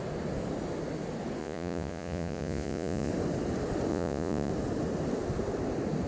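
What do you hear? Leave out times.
Ocean surf washing and breaking over shoreline rocks, a steady rushing noise, with wind buffeting the microphone.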